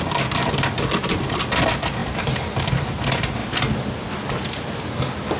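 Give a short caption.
Torx T5 precision screwdriver driving screws back into a laptop's bottom panel.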